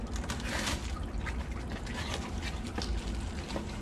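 A small cardboard box being opened by hand: its flaps scraping and crackling in several short strokes, over a steady low rumble.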